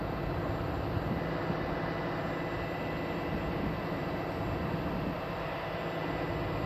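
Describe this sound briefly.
Heavy rotator wrecker's diesel engine running steadily, powering the boom hydraulics as its winch lines lift a loaded trailer.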